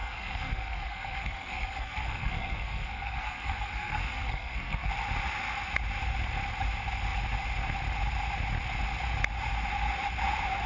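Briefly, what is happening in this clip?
A motorcycle running at steady cruising speed, heavy wind rushing over a bike-mounted camera's microphone, with a steady hum from the engine and tyres beneath it.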